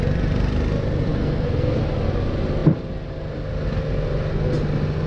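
Old wooden electric tram running on its rails, a steady low rumble heard from inside the car, with one sharp knock about three seconds in.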